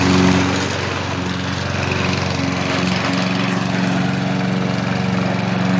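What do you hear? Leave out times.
2015 Lawn-Boy walk-behind mower's small single-cylinder engine running steadily while cutting grass.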